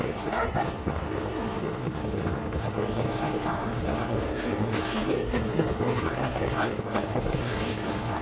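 Electric trolley car running along its track, heard from inside the car: a steady rumble of wheels on rail with a few clacks from the rail joints around the middle.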